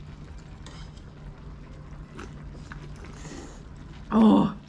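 Mouth sounds of eating cold naengmyeon: soft chewing and sipping of the cold broth from the bowl, then a short loud voiced sound about four seconds in.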